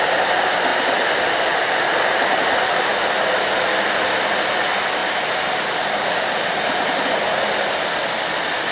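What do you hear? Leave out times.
Heavily loaded light trucks' diesel engines running past on a bend, over steady road and tyre noise.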